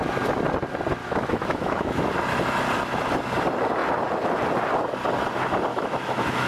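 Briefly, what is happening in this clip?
Dune buggy engine running while driving along a dirt track, with loud wind noise on the microphone.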